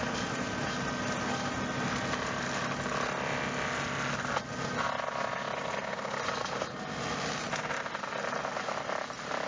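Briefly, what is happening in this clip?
Tractor-mounted Kraffter forestry mulcher running off the tractor's drive, its rotor grinding through brush, branches and soil over the steady drone of the tractor engine. The pitch of the running machinery steps up or down several times.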